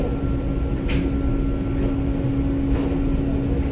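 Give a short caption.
Steady hum and rumble of running bakery machinery.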